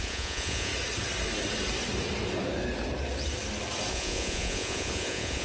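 Radio-controlled drift car (MST MS-01D chassis, Nissan Skyline R34 body) running on the track, heard as a steady hiss. The high part of the hiss dips briefly about three seconds in.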